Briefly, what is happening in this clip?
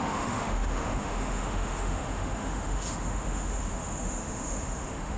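Urban street ambience: a steady wash of road traffic, with a thin, steady, high-pitched insect trill from the roadside trees.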